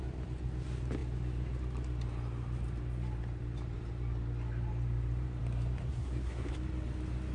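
An engine running steadily at idle: a low, even hum that does not change, with a few faint ticks.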